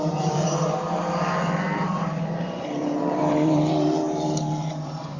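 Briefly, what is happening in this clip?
Racing car engines on the circuit.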